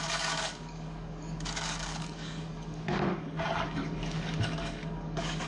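Brown sugar scattered by hand into a buttered metal cake pan, then rattling and sliding across the metal as the pan is tilted and shaken to coat its sides. One sharp knock of the pan just after three seconds is the loudest sound.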